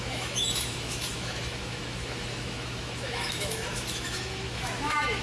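Steady low hum of a large gym's ventilation, with a few faint squeaks about half a second in and indistinct voices in the background that grow louder near the end.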